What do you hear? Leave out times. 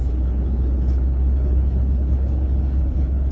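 Steady low rumble of a vehicle driving along a road, heard from inside the cabin.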